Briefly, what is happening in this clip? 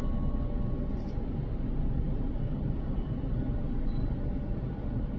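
Steady low rumble of a distant regional jet's engines as it moves along the runway.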